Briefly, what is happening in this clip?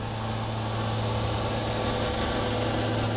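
Veterinary CT scanner running: a steady machine hum with a low tone and a hiss, slowly growing louder.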